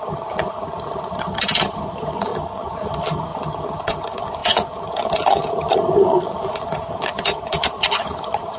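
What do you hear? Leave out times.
Irregular clicks, taps and light rattles of plastic case parts, screws and a screwdriver as an Amstrad CPC464 home computer is taken apart by hand, with a few sharper knocks. A steady background hum runs underneath.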